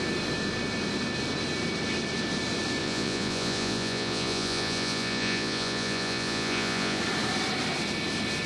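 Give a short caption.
Lockheed F-104 Starfighter's J79 turbojet running at a steady setting while the jet moves out for departure: a constant roar with a steady high whine over it.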